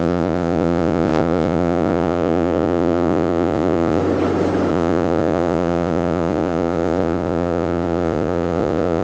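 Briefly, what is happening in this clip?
Car engine and tyre noise heard from inside the cabin while driving, running steadily.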